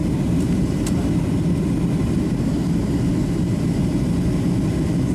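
Steady cabin noise inside a Boeing 737-700 in flight: a dense low rumble of its CFM56 jet engines and the airflow over the fuselage, with one faint click about a second in.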